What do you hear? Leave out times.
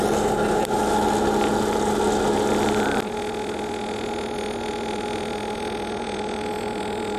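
A motor running steadily, a constant hum with overtones.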